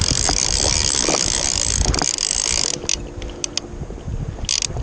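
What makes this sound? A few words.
fly reel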